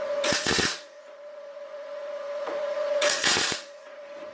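MIG welder laying two tack welds on a butt joint in mild steel sheet: two short bursts of arc crackle, each under half a second, about three seconds apart. A steady hum runs between them.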